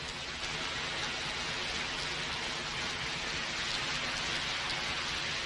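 Steady rain, an even hiss with no distinct drops, cutting off suddenly near the end.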